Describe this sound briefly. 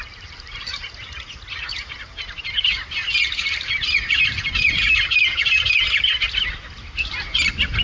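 A flock of small birds chattering and squawking busily together, in several loud spells, with low rumbling at times.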